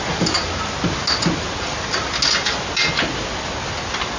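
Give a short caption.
Scattered sharp metallic clicks and taps of hand tools and a spark plug socket working on the engine, with a few louder clicks spread unevenly through.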